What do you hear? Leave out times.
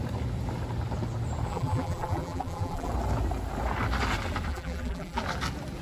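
Small Toyota MPV engines labouring up a steep, loose-gravel incline, running under load with a low steady hum.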